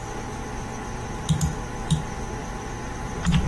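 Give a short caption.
A handful of faint computer-mouse button clicks, irregularly spaced over a quiet background hum, as spline points in a CAD sketch are clicked and dragged.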